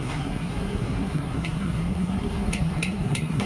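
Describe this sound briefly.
Vegetables stir-frying in a hot wok: a steady sizzle and burner noise, with the metal spatula scraping and clinking against the wok now and then.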